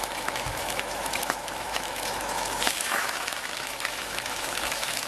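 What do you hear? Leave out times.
Salmon fillets sizzling as they sear in a hot stainless-steel pan on an induction burner: a steady frying hiss dotted with many small pops and crackles.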